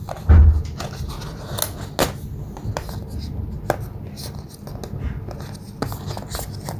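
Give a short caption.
Paperboard packaging of an Apple Watch band insert being handled while silicone sport bands are pulled out of its slots: rustling and scattered sharp clicks and taps.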